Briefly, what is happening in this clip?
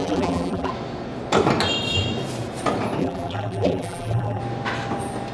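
Kitchen work clatter: irregular knocks and clicks of utensils and equipment being handled, over a steady low machine hum.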